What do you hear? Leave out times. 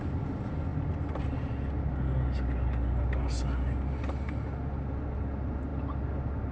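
Car engine running at low speed, heard from inside the cabin as a steady low hum.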